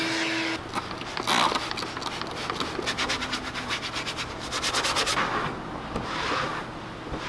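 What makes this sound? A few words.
vacuum cleaner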